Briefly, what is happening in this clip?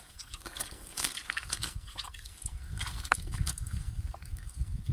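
Wet cast net rustling and dripping as fish are worked out of its mesh by hand, with many small crackles and clicks.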